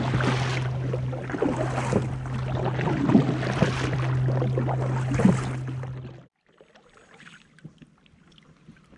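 Kayak paddle strokes splashing in river water, roughly one every second and a half, over a rush of water and wind and a steady low hum. About two-thirds through, the sound cuts off abruptly to near quiet with faint ticks.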